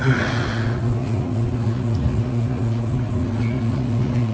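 Steady low electrical hum of cooling machinery, with a brief higher rustle about a third of a second in and a soft thump a little past two seconds.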